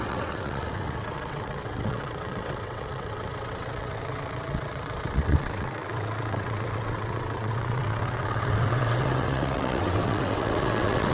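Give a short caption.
John Deere 6125R tractor's diesel engine running as the tractor is driven about, its note shifting up and down.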